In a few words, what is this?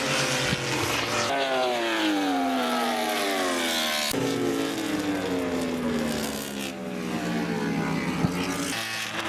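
racing motorcycle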